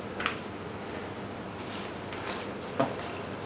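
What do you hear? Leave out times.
Hands handling a headphone box and its cardboard packaging: a few short knocks and rustles.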